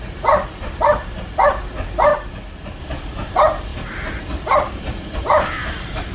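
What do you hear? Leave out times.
Steam locomotive approaching from a distance, its exhaust beats heard as a quick, even chuffing. Louder, irregular sharp animal calls come through off and on later.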